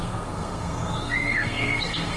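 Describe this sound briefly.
A songbird singing in short phrases of quick chirps.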